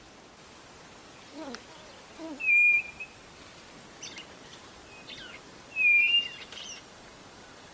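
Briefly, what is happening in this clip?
White-bellied nothura (codorna-do-nordeste) calling.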